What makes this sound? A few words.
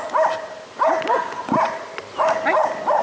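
dog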